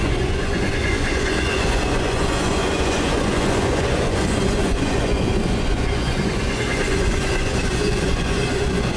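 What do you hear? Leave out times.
Intermodal freight cars carrying truck trailers and containers rolling past at speed: a loud, steady rumble and clatter of steel wheels on rail with a steady tone over it.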